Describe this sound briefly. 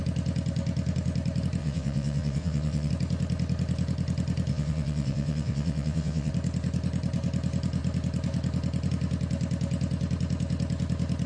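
2014 Honda CBR500R's parallel-twin engine with a straight-pipe exhaust, starting up and settling into a loud, steady idle.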